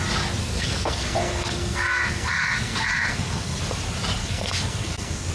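A crow cawing three times in quick succession, about two seconds in, over a low steady hum.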